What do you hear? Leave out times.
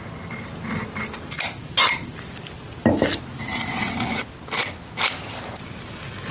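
A metal putty knife scraping and clicking as it spreads filler over a rusted cast-metal ashtray.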